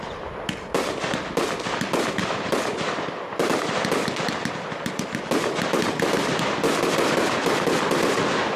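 Piromax PXC346 7-in-1 compound firework cake firing a rapid string of shots, each launch and star burst a sharp bang, in a dense volley through the middle. The shots thin out and the noise dies down near the end.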